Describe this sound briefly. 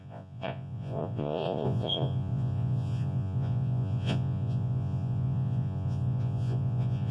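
A tarot deck shuffled by hand.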